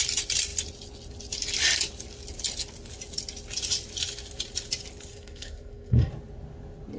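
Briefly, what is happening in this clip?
Dry seasoning shaken out of a shaker container.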